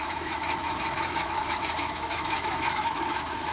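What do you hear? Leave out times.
Tractor's diesel engine running steadily, with a constant fast mechanical rattle and hiss.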